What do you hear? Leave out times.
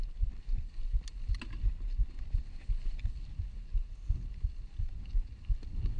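Wind and ride vibration on an action camera's microphone while a mountain bike rides fast over rough grass.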